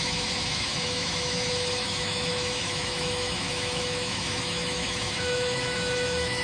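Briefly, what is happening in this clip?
PrintNC CNC router's spindle running at 30,000 RPM with a steady whine as a 1/4-inch two-flute down-cut end mill cuts wood at 3000 mm/min and 3 mm depth of cut. The spindle is running faster than the intended 17,000 RPM. The dust extraction vacuum runs steadily underneath.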